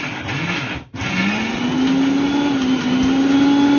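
Electric mixer grinder dry-grinding whole spices, garlic and roasted chana in its steel jar. About a second in the motor slows and cuts out briefly, then spins back up with a rising whine and runs steadily.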